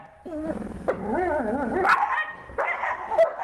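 Dogs growling and barking in a playful tug-of-war over a rubber toy. A few short, sharp barks break through the wavering growls.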